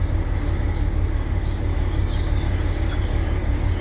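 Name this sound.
bird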